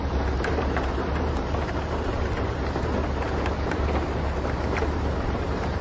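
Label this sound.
rain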